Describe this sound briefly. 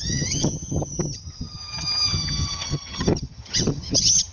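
High-pitched animal cries.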